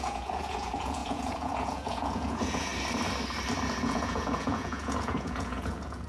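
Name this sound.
drink pouring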